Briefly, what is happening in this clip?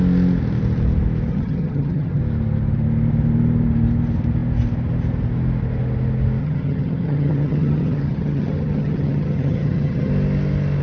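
Suzuki LT50 youth quad's small two-stroke engine running at low speed while the quad is ridden, its note rising and falling with small changes of throttle.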